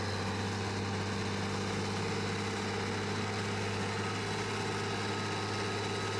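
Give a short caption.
The HSM 904 skidder's 6.7-litre, 150 hp diesel engine running steadily.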